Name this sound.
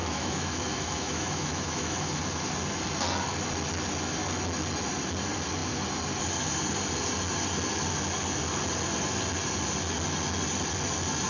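steamer pot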